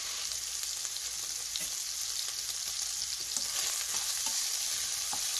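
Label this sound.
frying pan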